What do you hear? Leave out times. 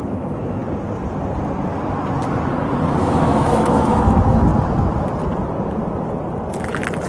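Outdoor background noise with a motor vehicle's engine.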